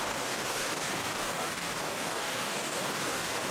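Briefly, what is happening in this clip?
A shallow rocky river rushing over boulders and small cascades: a steady, even rush of water.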